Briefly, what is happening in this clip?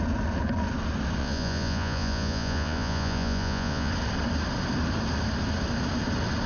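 Racing riverboat's engine running steadily at high speed, a loud continuous drone.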